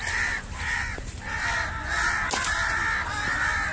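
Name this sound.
crow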